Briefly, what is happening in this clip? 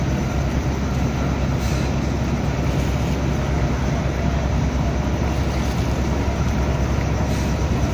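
Steady low rumble of marine diesel engines from the tug and ship working the vessel alongside during berthing, a constant hum under an even wash of noise.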